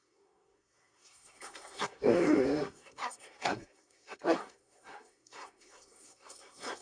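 Doberman vocalizing close to the microphone: one loud sound of nearly a second about two seconds in, then a string of shorter, irregular sounds that stop shortly before the end.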